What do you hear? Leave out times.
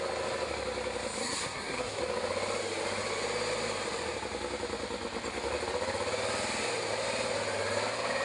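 Praga V3S trial truck's engine working hard under load, revving up and down repeatedly as the truck crawls through deep ruts.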